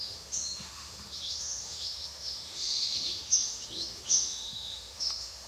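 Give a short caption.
Several birds chirping and calling at once, many short high-pitched notes overlapping throughout.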